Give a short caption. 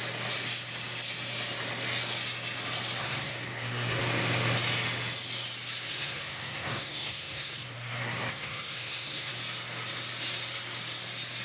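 Belt sander running and sanding down dried water-putty filler on the front of a wooden radio cabinet: a steady motor hum under a broad sanding hiss, which dips briefly several times.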